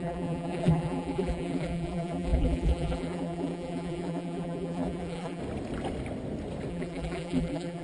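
Steady low rush of water and wind around a small boat, with a single light knock about a second in.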